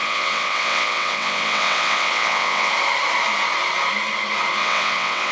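Bandsaw cutting the outline of a wooden gunstock blank: a loud, steady whine of the blade running through the wood.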